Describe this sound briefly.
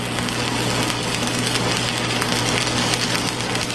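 Electric arc welding on a steel base: the arc crackles and sizzles continuously over a steady electrical hum.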